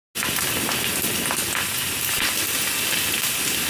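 A steak sizzling on a hot grill: a steady hiss with scattered sharp pops and crackles, starting abruptly just after the opening silence.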